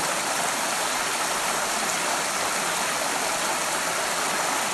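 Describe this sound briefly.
A stream running steadily, a continuous even rush of flowing water with no change in level.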